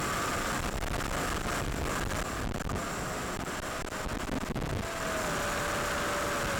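FPV quadcopter's 3000KV brushless motors and propellers in flight, heard as a loud steady roar with a thin whine that shifts in pitch as the throttle changes.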